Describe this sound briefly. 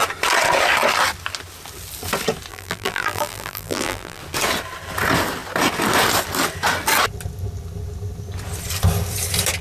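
Short-handled steel shovel scraping and scooping sandy soil in repeated strokes. A few footsteps and light knocks come before the shovelling starts.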